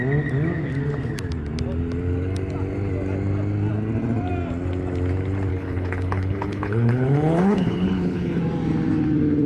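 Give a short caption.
Sport motorcycle engine revving hard during stunt riding. Its pitch dips and climbs.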